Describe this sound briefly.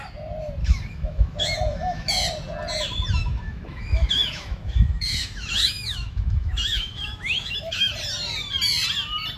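A chorus of several birds chirping and whistling: many short calls with quick rising and falling notes, one after another and overlapping.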